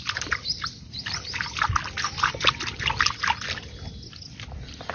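Wet mud squelching as a hand digs into a waterlogged muddy patch. It comes as a quick, irregular run of small wet pops and crackles that thins out about three and a half seconds in.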